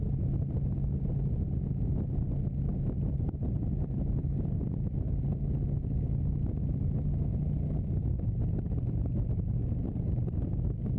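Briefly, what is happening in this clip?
Indian motorcycle's V-twin engine running steadily at cruising speed, with wind rushing over the microphone.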